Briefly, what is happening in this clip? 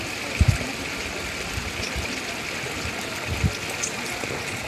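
Steady rushing background noise with a few soft knocks, and no speech.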